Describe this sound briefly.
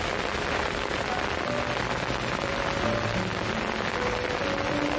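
Steady rain falling on a wet paved path, many drops splashing into a shallow sheet of standing water.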